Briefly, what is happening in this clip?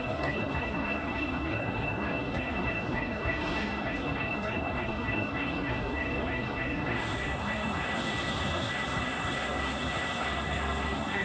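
Metra bilevel commuter train standing at the platform: a steady low rumble with a thin high whine held throughout.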